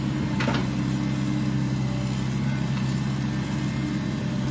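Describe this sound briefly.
Hydraulic excavator's diesel engine running steadily under working load, with a few sharp clanks from the machine as it works in the mud.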